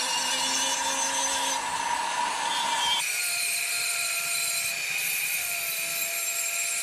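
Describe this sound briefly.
Foredom flexible-shaft rotary tool running a sanding drum against a wooden fish carving, a steady motor whine with the rasp of abrasive on wood.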